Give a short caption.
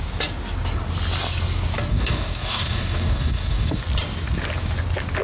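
Meat sizzling as it fries in a cast-iron cauldron over a wood fire, stirred with a wooden spoon, with scattered sharp clicks and scrapes over the steady hiss.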